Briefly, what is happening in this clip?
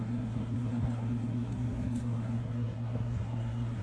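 Aquarium pump humming steadily, a constant low electric hum with a hiss over it.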